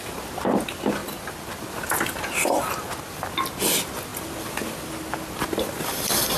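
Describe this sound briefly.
Close-miked eating sounds from people eating at a table: irregular chewing and swallowing, with a few short knocks and clicks of chopsticks against dishes.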